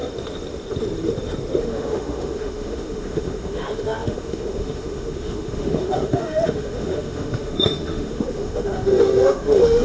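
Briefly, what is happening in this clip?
Players' distant shouts and calls during a small-sided football game on an artificial pitch, over steady outdoor background noise, with a few sharp knocks of the ball being kicked.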